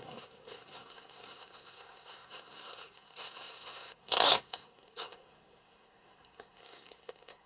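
Tissue paper rustling and crinkling as sheets are unfolded and handled for packing, with one short, much louder rustle or rip about halfway through.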